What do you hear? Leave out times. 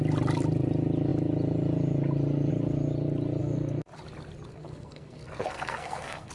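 Outdoor ambience.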